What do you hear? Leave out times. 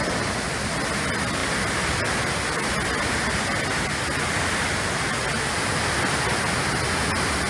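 Waterfall plunging into its pool.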